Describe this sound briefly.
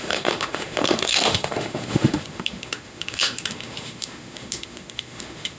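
Handling noises on a workbench: intermittent scraping, rustling and clinks as corrugated plastic wire loom is pulled through a rubber gasket and a metal mounting plate, and the plate is picked up and turned over.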